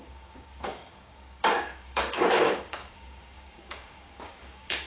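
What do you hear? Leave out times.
Golf driver striking a ball off a hitting mat.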